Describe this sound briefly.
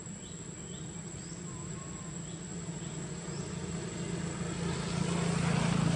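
Outdoor insect drone.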